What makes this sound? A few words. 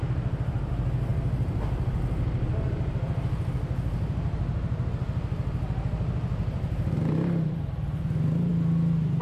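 motorcycle engine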